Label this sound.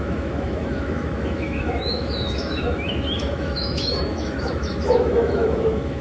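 birds, dog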